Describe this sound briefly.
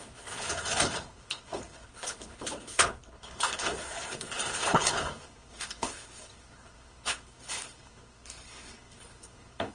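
Wooden lathe carriage on small wheels being pushed back and forth by hand along a wooden lathe bed: stretches of rolling rattle broken by sharp knocks and clicks as it starts, stops and bumps.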